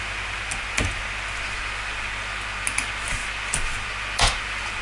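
A few scattered computer keyboard keystrokes, the loudest about four and a half seconds in, over a faint steady low hum.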